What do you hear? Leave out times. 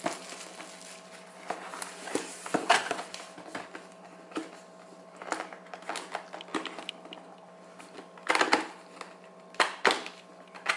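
A UV/LED nail lamp being unboxed: the cardboard box is opened and the packaging rustles and crinkles, with irregular taps and knocks as the lamp is lifted out and set down.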